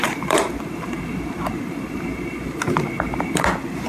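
Clear plastic coin-holder pages being handled and turned, giving a few sharp crinkles and clicks. The loudest comes about half a second in and another near the end.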